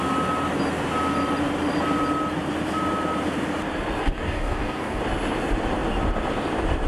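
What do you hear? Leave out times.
Heavy diesel earthmoving machinery running steadily with a low rumble.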